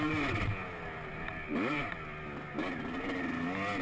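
Motocross bike engine heard from on board, revving hard and backing off as it is ridden round a dirt track, its pitch climbing sharply at the start and again near two seconds in.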